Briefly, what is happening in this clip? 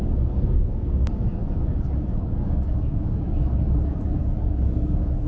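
Road and engine noise inside a vehicle moving at speed on a highway.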